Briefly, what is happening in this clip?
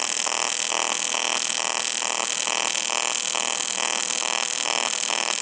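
AC TIG welding arc on aluminum from an HTP Independence 210 AC/DC inverter welder, square wave with pulse, buzzing in a steady pulsing rhythm.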